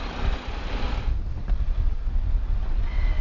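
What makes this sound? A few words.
motorcycle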